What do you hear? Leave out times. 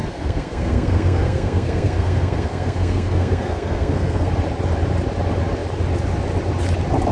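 Steady road and engine noise of a moving car, a continuous low hum with rushing noise over it.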